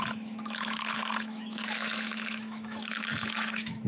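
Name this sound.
bubbling water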